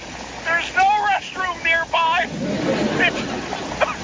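High, strained voices calling out over storm noise of wind and rain, with a brief low rush of wind noise about three seconds in.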